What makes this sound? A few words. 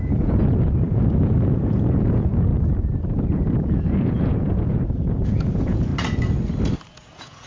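wind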